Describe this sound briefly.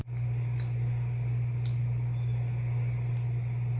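A loud steady low hum, with faint scattered clicks and rustles of cardstock pieces being handled and pressed down onto a card.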